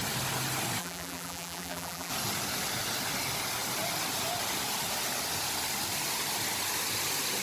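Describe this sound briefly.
Steady rushing and splashing of an artificial waterfall pouring over faux-rock walls into a pond.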